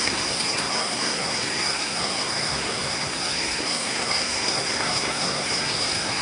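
Steady chorus of night insects, crickets trilling in a constant high tone with a faint regular pulse, over an even background hiss.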